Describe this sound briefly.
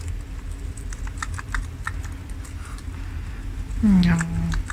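Guinea pigs biting and chewing crisp romaine lettuce up close.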